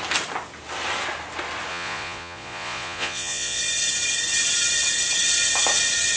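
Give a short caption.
A plastic bag of rice crinkling as it is lifted and tipped.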